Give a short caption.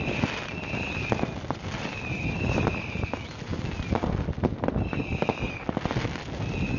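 Fireworks rockets and firecrackers going off in great numbers: dense, irregular bangs and crackles with no pause.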